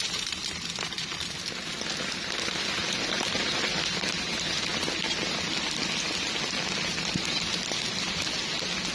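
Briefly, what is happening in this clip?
Heavy rain falling steadily, a constant hiss dotted with many sharp drop ticks.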